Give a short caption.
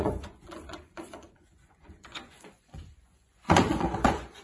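Hands fitting a small metal clamp, bolt and nut onto the wooden upright of a kicksled: irregular small clicks, taps and rubbing of metal on wood.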